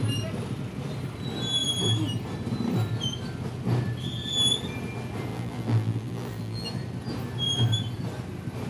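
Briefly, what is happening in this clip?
Motorcycle engines idling and creeping along at walking pace, a low steady rumble.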